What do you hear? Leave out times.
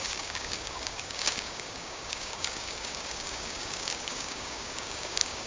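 A newly lit campfire of dry twigs crackling, with scattered pops and a few louder sharp snaps as sticks are laid on and burn.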